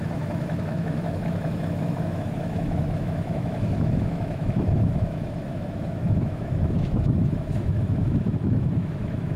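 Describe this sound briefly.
Boat engines running steadily as boats motor past in the harbour, a low hum.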